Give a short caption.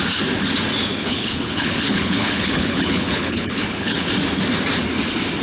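Long intermodal freight train of container wagons and trailer-carrying pocket wagons rolling steadily past, its wheels clicking and clattering over the rail joints.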